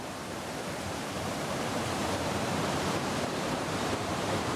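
Mountain river rushing over rocks in white-water rapids and a small cascade, swollen after heavy rain. It is a steady, dense rushing that grows somewhat louder over the first couple of seconds.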